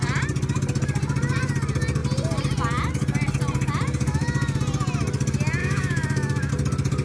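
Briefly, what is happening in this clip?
Engine of a motorized outrigger boat (bangka) running steadily under way, a constant low drone.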